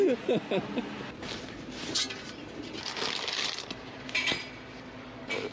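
A short exclaimed voice in the first second, then scattered clinks and knocks with a patch of scuffling noise.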